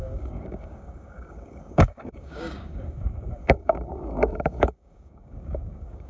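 Wind rumbling on the microphone in a small boat, broken by several sharp clicks and knocks about one and a half to four and a half seconds in as a spinning rod and reel is handled right next to the camera.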